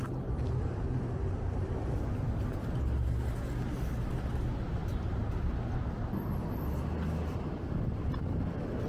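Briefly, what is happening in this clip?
Outdoor city street ambience.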